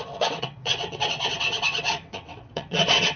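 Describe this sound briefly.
Hand file rasping back and forth on the edge of a freshly drilled hole in sheet metal, in a run of repeated scraping strokes with short gaps between them. It is deburring the hole, knocking off rough edges and loose metal.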